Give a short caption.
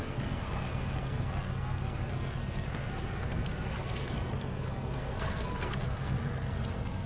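A steady low engine drone throughout, with water splashing and sloshing as hands turn over rocks in shallow river water.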